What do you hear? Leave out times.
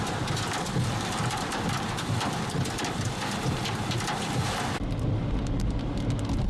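Heavy wind-driven rain pelting a vehicle's windshield and body, with a low rumble underneath. The rain noise changes abruptly several times as the shots are cut together.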